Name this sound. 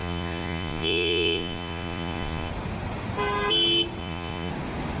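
vehicle horn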